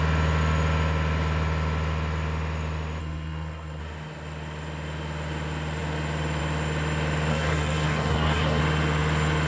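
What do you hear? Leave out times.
Perkins diesel engine of a 2007 Haulotte HA41PX articulating boom lift running steadily while the boom is operated.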